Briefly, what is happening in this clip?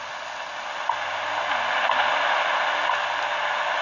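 NIST shortwave time station WWV received on a Tecsun PL-660 radio tuned to 2.5 MHz.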